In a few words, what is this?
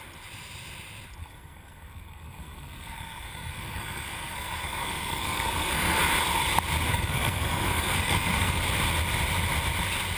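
wind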